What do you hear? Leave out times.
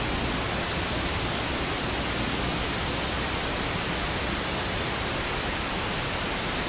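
Mini combine harvester running close up while it harvests wheat.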